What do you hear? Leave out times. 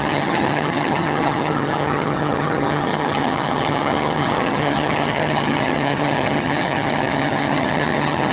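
Crawler bulldozer working, its diesel engine running steadily under load and its steel tracks clanking without a break.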